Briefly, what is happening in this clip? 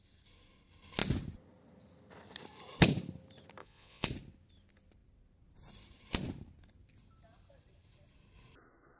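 Firecrackers going off inside a homemade steel-pipe cannon, firing it.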